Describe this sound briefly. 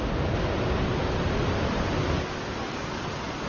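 Verzasca river rushing over rocky rapids, a loud, steady white-water noise.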